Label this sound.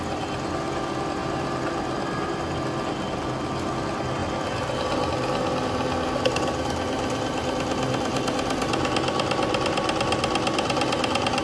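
appliance motor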